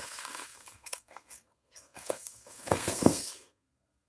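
Cardboard toy box being handled and turned over on a table: rustling and sliding with a few sharp clicks and knocks, the loudest a thump a little after three seconds in.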